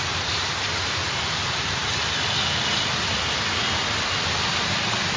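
Steady, even outdoor ambient noise: a hiss-like wash of a city scene with no distinct events standing out, and a faint thin high tone now and then.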